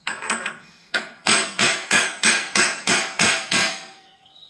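Small mallet tapping a socket held against a VW air-cooled engine's crankshaft sand seal to drive the seal into the crankcase. A couple of light taps, then nine sharp, even strikes at about three a second.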